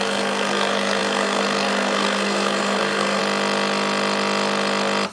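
Princess pad coffee maker's pump buzzing steadily as it pushes hot water through the coffee pad and out of the spouts, then cutting off suddenly near the end as the cup finishes brewing.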